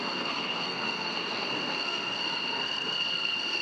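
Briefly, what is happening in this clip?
F-16 Fighting Falcon's single jet engine running at taxi power: a steady high-pitched whine of two tones over a broad rushing hiss.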